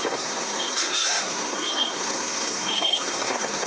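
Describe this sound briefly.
Auto-rickshaw running at speed on an open road: a steady mix of engine and wind noise from inside the open cab.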